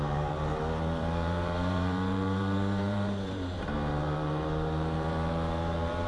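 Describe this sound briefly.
1974 Vespa Rally 200's two-stroke single-cylinder engine running under way.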